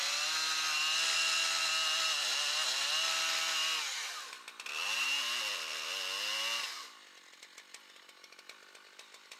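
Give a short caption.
Husqvarna two-stroke chainsaw at full throttle cutting into a large poplar trunk, its engine note dipping and climbing again many times.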